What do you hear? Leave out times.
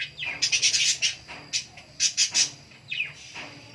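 Caged murai songbird chirping and calling in short, sharp notes throughout.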